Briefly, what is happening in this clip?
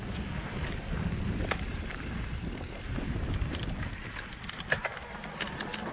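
Wind buffeting the microphone as a mountain bike rolls down a dirt trail, with scattered clicks and rattles from the bike over roots and stones.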